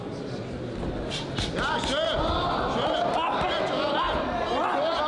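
Crowd of spectators yelling and cheering, swelling about two seconds in, with a couple of sharp smacks just before.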